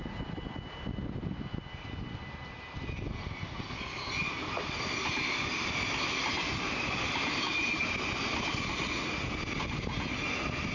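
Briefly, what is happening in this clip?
Level-crossing bells ringing as a steady tone.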